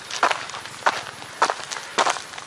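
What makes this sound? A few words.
footsteps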